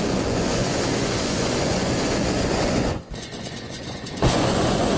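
Hot air balloon's propane burner firing in two long blasts, a loud steady rush of flame. It cuts off sharply about three seconds in and fires again about a second later.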